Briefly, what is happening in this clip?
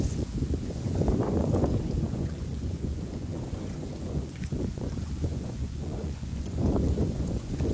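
Wind buffeting the phone's microphone: a heavy low rumble that rises and falls in gusts.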